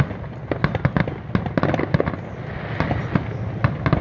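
Fireworks finale barrage: aerial shells bursting in rapid succession, many sharp bangs a second, irregularly spaced and overlapping.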